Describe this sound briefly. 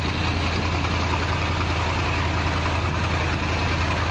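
Mekong river cruise boat's engine running steadily under way: a constant low drone that does not change, with water rushing past the hull.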